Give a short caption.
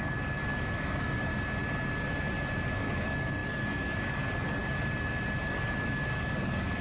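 Aircraft engine noise heard from inside the cabin: a steady deep drone with a thin, constant high whine over it.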